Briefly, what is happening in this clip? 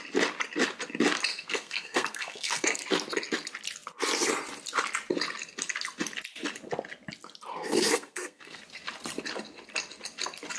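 Close-miked eating: a person chewing with rapid wet clicks and smacks, eating pork-bone galbitang and spicy radish kimchi.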